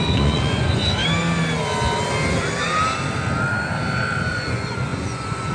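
Electric motor and propeller of an FMS 1700mm PA-18 Super Cub RC plane whining faintly overhead, the pitch sliding up and down as the throttle changes, with wind rumbling on the microphone.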